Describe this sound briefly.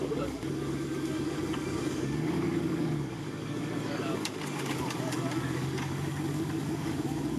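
Engine of a modified off-road racing buggy running at idle.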